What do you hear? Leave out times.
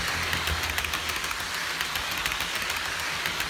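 Model commuter train's bilevel coaches rolling past on the layout track, wheels clicking rapidly over the rails.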